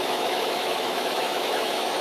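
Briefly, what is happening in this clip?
Jobsite table saw running and ripping a white-faced plywood panel along its fence, a steady cutting noise.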